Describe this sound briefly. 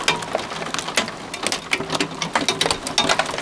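Hailstones pelting down.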